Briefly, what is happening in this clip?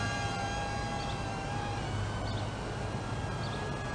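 Cheerson CX-10D nano quadcopter's tiny coreless motors and propellers whining: a thin, high tone with overtones that wavers in pitch as the throttle changes. It is faint and fades as the quad moves away.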